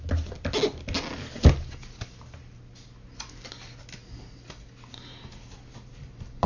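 Hands handling a trading card and a clear plastic holder: light rustling and clicks of plastic as the card is slid into the holder, with one sharp tap about two seconds in.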